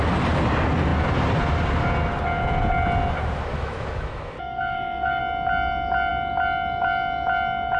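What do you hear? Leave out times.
Japanese railway level-crossing bell ringing in rapid, even strikes.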